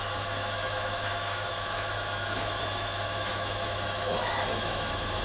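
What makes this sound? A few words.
dough mixer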